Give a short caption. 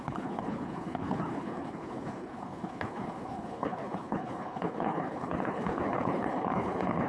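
Aerial fireworks shells bursting in repeated sharp bangs over a steady crackling din.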